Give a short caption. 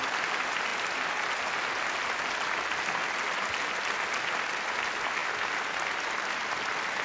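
Theatre audience applauding steadily, a dense, even clapping that carries on without a break.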